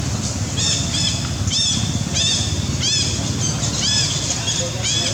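A series of about eight short, high-pitched animal calls, each rising and falling in pitch, repeated roughly every half second to a second, faint over a low background hum.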